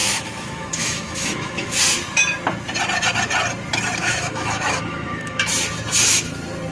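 Steel bolo blade held in tongs being swished back and forth through a basin of quench water during water quenching: repeated swishing surges of water, with a sharp metal clink about two and a half seconds in.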